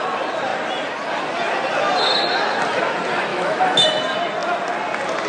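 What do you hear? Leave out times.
Spectators shouting and chattering in a large gym during a wrestling match.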